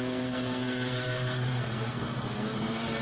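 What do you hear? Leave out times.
Stand-on lawn mower's engine running steadily as it cuts grass, its pitch sagging briefly and coming back up several times.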